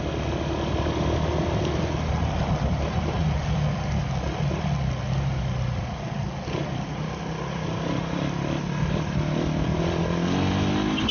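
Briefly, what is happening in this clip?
Suzuki Raider 150 carbureted motorcycle engine running under way.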